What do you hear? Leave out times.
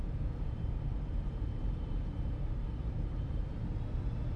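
Steady low rumble of airflow and engines inside the cabin of a Boeing 747-400 on approach, with faint thin engine whine tones drifting slightly in pitch.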